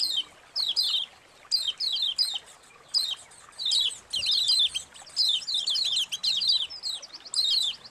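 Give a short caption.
A flock of kecial kuning (white-eyes) chattering: rapid runs of short, high, downward-slurred chirps from many birds at once, almost without pause.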